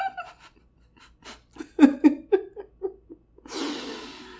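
A woman laughing, a run of short laughs that trail off, followed by a long breathy exhale that fades away.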